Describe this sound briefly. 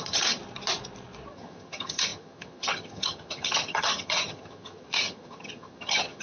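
Small paperboard makeup box being handled and opened by hand.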